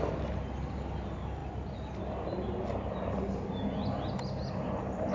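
Slow-moving vehicles running with a steady low engine hum, among the murmur of spectators' voices and short bird chirps.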